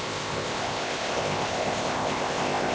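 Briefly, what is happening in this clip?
Waterfall rushing and splashing over rocks into a pool.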